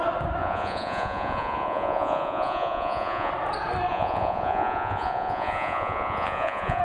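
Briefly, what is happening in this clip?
Gym sound during a basketball game: a basketball bouncing on the hardwood floor and players' and spectators' voices echoing in the hall.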